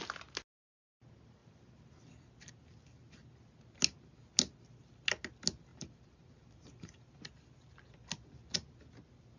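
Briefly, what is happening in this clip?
Hands squeezing and stretching thick slime, which makes sharp crackling clicks and pops as trapped air bursts.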